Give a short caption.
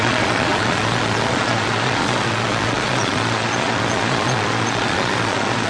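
Steady rushing background noise with a low hum underneath, unchanging throughout.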